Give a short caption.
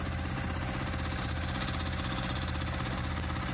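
Small road roller's diesel engine running steadily.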